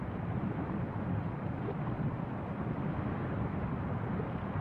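Steady low rumble of an erupting volcano, lava fountaining from the cone's rim, with no breaks or separate blasts.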